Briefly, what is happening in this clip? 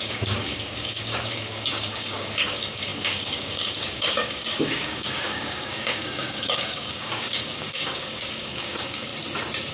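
Cookware and utensils clinking and knocking, with irregular sharp clicks scattered through, some louder than others, over a faint steady hiss.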